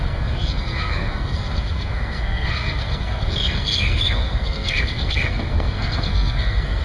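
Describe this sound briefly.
Many birds chirping and calling, short rising and falling notes scattered throughout, over a steady low rumble.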